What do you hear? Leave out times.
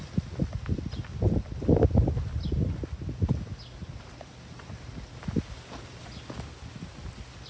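Footsteps on a sandy dirt path, uneven and irregular.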